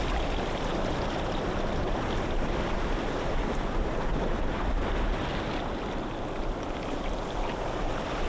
sea in springtime in Punta Secca (Santa Croce camerina, RG - Sicily, Italy) -April 2003
Punta Secca, Province of Ragusa, Italy